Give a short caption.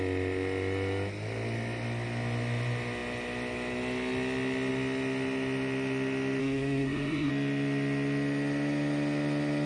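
Johnson 15 hp two-stroke outboard motor running on a freshly fitted water pump.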